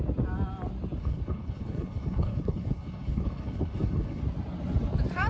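Wind buffeting the microphone while riding in a moving golf cart: a steady low rumble. Brief snatches of talk come through about half a second in and near the end.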